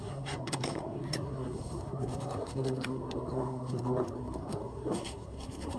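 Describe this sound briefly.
Brass wire brush scrubbing the small metal plunger of an outboard carburetor: a run of fine scratching strokes, broken by a few sharp clicks.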